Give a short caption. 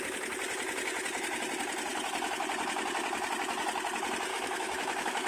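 Single-cylinder diesel engine of a công nông farm tractor driving a rice thresher, running steadily with a fast, even pulse.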